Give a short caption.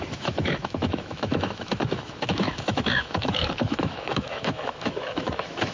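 A horse galloping on grassy ground.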